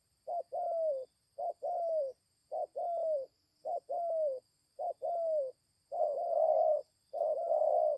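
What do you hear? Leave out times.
Spotted dove cooing.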